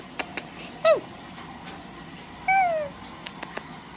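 Small chihuahua-type dog whining twice: a short high whimper that falls away about a second in, then a longer falling whine near the end. Faint clicks in between, with lips against the dog's fur.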